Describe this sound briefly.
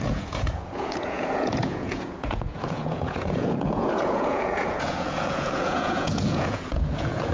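Skateboards rolling over concrete and ramps, a rumbling roll that swells and fades as riders pass.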